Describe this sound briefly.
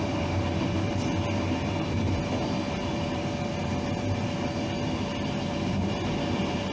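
Running noise of an electric train heard from inside the train, a steady hum with scattered brief knocks from the wheels on the track.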